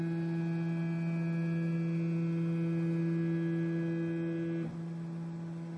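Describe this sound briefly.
CNC router's stepper motors whining steadily as the gantry travels in a homing cycle.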